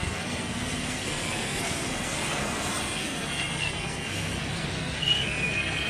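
Street traffic noise: a steady rumble of engines and passing vehicles, with a few faint high tones in the second half.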